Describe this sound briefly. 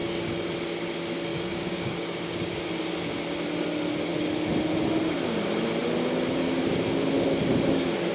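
Outdoor ambience by a creek.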